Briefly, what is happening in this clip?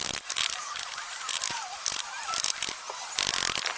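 Irregular scraping and clicking from hand work in soil and with concrete pavers.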